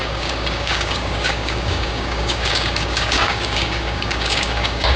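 Plastic vacuum-sealer bag crinkling and crackling as gloved hands work a piece of frozen meat into it, with a couple of louder crackles near the middle and end. A steady low hum runs underneath.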